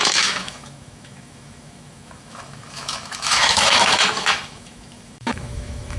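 A cat knocking about a plastic cup on a hard floor: a short scrape at the start, then a longer, louder scraping clatter with one sharp knock about four seconds in. A steady low hum begins near the end.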